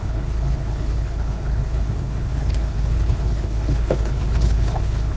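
Small car's engine idling, heard from inside the cabin as a steady low rumble. A few faint clicks come in the second half as the passenger door is opened and the passenger climbs out.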